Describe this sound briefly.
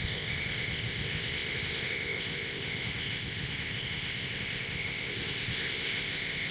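Battery-powered Revell Roxter toy RC helicopter's electric motors and rotors running with a steady high whir and a wavering whine as the throttle shifts.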